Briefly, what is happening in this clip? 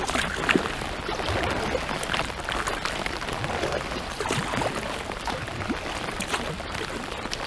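Rain shower falling around a kayak on the river.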